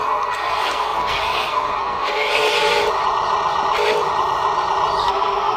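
Huina radio-controlled dump truck driving under load, a steady whine of its small electric drive motor and gears, briefly rising in pitch twice as it moves and turns.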